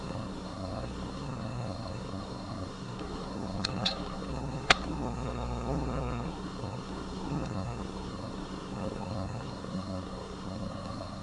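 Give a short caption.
Steady electrical mains hum with many evenly spaced overtones, picked up by the recording microphone.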